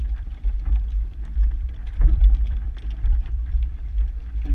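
Uneven low rumble of wind on the microphone, with scattered light clicks and a couple of knocks from the rowing shell and the rowers' gear as the crew sits alongside the dock.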